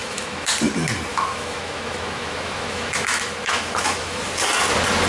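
Scattered light clicks and knocks of small containers and bottles being handled and set down during brake bleeding, with a short falling squeak about a second in and a brief rustle near the end, over a steady low hum.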